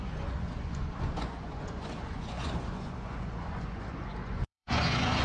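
Small engine of a portable drum concrete mixer running steadily, at first more distant and muffled. After a brief dropout near four and a half seconds in, it runs loud and close.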